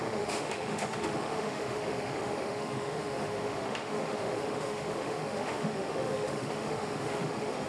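Large aluminium pot of mutton curry boiling on a gas stove, with a steady rushing noise throughout. A long metal ladle stirs it, knocking against the pot a few times.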